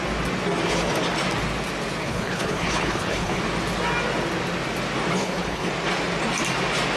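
Steady low rumble with a hiss over it and a few faint clicks.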